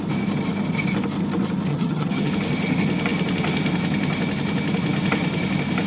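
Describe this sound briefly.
Myford ML7 metal lathe running with a steady hum while a turning tool takes a light cut across the face of a spinning brass flywheel.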